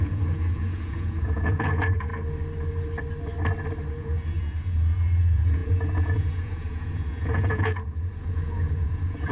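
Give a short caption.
Fishing boat's engine running with a steady low hum.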